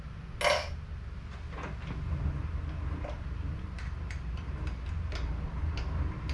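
Metal tools clinking at a drill press chuck and vise: one sharp, ringing clink about half a second in, then scattered light ticks and taps, over a steady low machine hum.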